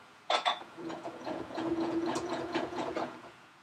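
Janome domestic sewing machine free-motion quilting: the motor hums and the needle stitches rapidly through the quilt sandwich. It starts about a second in and stops shortly before the end, the machine set to leave the needle down when it stops.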